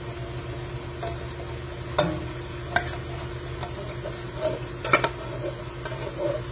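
Food sizzling quietly in a stainless steel pot, broken by a few short sharp clicks and soft plops as canned diced tomatoes slide out of a tilted can into it, the loudest about two and four and a half seconds in. A steady low hum runs underneath.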